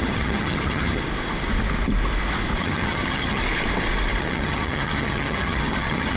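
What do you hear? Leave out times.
Open canoe being paddled on a slow river: faint paddle strokes and water moving along the hull.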